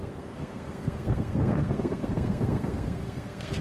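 Storm wind buffeting the microphone: a low, uneven noise that grows gustier after the first second, with a few small clicks near the end.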